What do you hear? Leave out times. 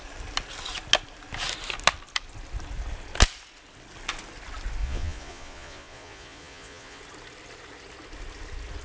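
A few sharp clicks and knocks from handling a toy rocket fishing rod and its reel.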